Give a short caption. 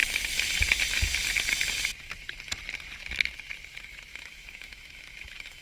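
Steak frying in a pan on a camping gas stove, sizzling steadily.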